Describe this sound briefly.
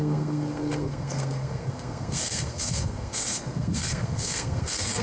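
Aerosol spray-paint can being sprayed in many short bursts.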